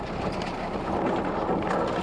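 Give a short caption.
Land Rover driving slowly over a rough, rutted dirt track, heard from inside the cab. The engine runs under a steady wash of road noise, with constant small knocks and rattles from the body and fittings over the bumps.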